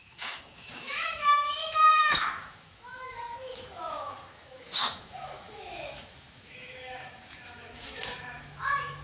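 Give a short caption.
Children's voices chattering, high-pitched, with several sharp clicks.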